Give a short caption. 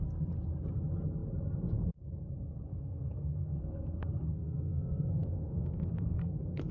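Car driving on an unsealed dirt road, heard from inside the cabin: a steady low rumble of engine and tyres, with scattered small ticks and clicks from stones or rattles.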